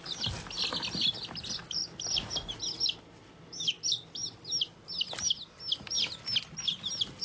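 Chicks peeping, louder than all heck: a constant run of short, high cheeps from several birds, crowded and overlapping at first, then settling to about three or four a second. A hand brushes through the pine-shavings bedding a couple of times.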